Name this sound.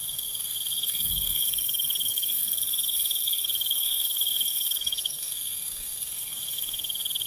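insects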